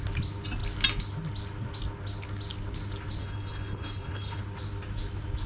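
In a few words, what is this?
spoon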